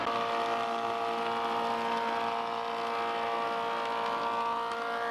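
Large industrial thickness planer running steadily, with a steady whine over a noisy hiss, as a thick sipo mahogany hull plank is fed through it. A rising whine comes in near the end.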